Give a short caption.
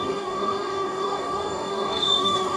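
CNC lathe cutting grooves into a spinning metal bar: a steady machine hum and whine from the spindle and the cut.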